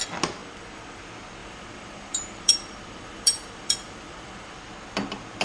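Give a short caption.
Small metal fuel-system fittings and hand tools clicking and clinking as they are handled and fitted.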